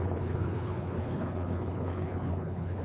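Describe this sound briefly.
Steady road noise inside a moving car's cabin at highway speed.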